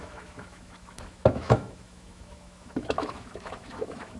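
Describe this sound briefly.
Cooked linguine and its hot water poured from a pot into a colander in the sink.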